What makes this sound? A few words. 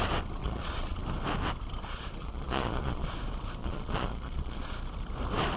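wind noise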